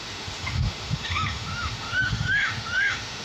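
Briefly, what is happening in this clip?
Capuchin monkey calls.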